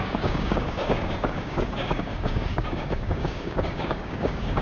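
Runners' footsteps on a road: rhythmic footfalls about three a second over a steady low rumble.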